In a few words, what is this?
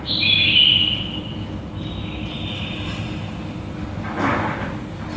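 pouring water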